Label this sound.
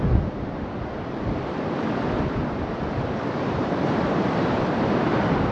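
surf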